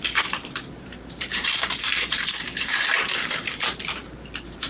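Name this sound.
card pack wrapper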